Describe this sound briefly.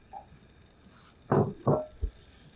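Dishes set down on a wooden table: a glass bowl of raw almonds, a white bowl and a plate, making a series of sharp knocks and clinks.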